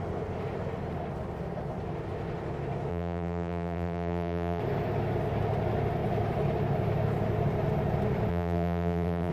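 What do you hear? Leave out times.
Kenworth W900L semi truck's diesel engine running steadily at highway speed with road noise, the drone swelling and easing a little over the stretch.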